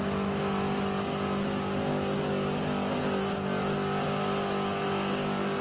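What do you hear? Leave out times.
Dodge pickup's gasoline engine running at high, steady revs under full load, pulling a weight-transfer sled in a truck pull.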